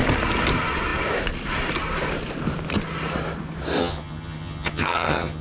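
Mountain bike climbing over rocky, loose ground: tyres crunching and rolling, with scattered clicks and knocks from the bike over the rocks.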